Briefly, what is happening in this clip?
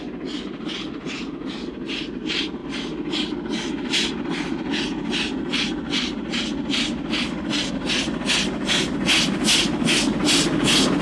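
Steam locomotive working hard with a passenger train.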